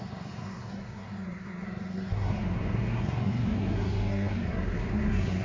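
Mega truck engine running at a steady pitch, growing louder about two seconds in.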